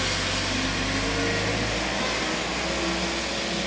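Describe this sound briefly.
A motor vehicle engine running close by: a steady low hum with a few pitched tones that shift now and then, over a constant hiss.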